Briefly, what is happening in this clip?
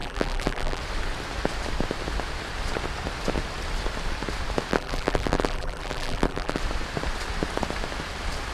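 Steady rain falling through a rainforest canopy onto leaves and a dirt path, with many sharp individual drop hits over a dense hiss.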